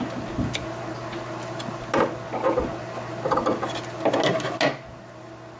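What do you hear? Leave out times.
Small scissors snipping thread ends off a small sewn fabric piece, with the fabric being handled.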